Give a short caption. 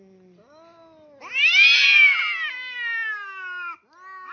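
Domestic cats in a face-off, yowling (caterwauling) at each other.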